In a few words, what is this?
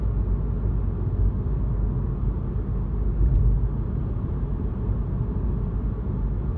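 car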